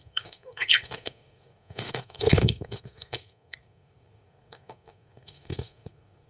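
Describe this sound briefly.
A budgerigar at a plastic tub of mealworms in bran: scattered light scratches and clicks of its feet and beak on the plastic.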